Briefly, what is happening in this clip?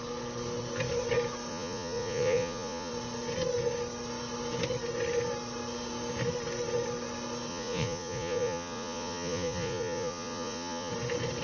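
KitchenAid 9-speed hand mixer running steadily, its wire beaters beating crumbly dough in a bowl, with scattered short clicks.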